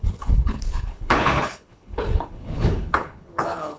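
A woman's voice making loud wordless exclamations in a few separate bursts, with short pauses between.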